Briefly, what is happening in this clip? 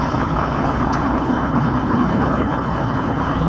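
Steady engine and road noise inside a moving car.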